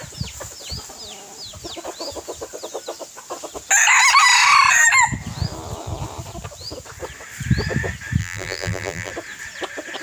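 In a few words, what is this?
rooster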